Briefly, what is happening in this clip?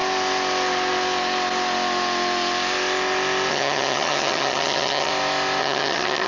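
Mud-racing vehicle's engine held at high revs as it ploughs through a mud pit, its pitch wavering up and down.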